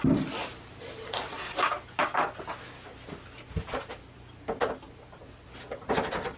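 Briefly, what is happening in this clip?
Scattered knocks, clunks and rubbing as wooden bandsaw parts, a rubber V-belt and a small electric motor are handled and fitted.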